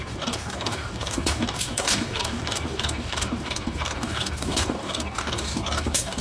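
Olds Type R stationary gas engine, fitted with a pancake magneto, running with a steady mechanical clatter and low rumble. A handful of sharp, louder reports come at uneven intervals over the running sound.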